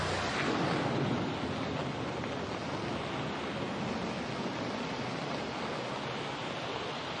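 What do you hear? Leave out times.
Steady rushing noise of heavy rain and flowing floodwater.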